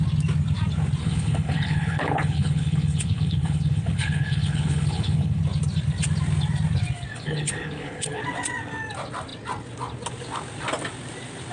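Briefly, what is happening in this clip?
Chickens clucking and crowing.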